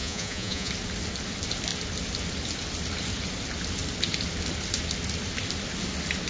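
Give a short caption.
Steady rain falling, with many individual drops striking close by as sharp taps scattered throughout and a few louder ones. A faint steady low hum sits underneath.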